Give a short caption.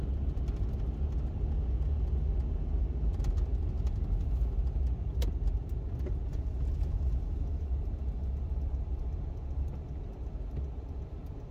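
Cabin sound of a 2001 Suzuki Swift's 1.3-litre four-cylinder engine and tyres on a snowy road: a steady low rumble.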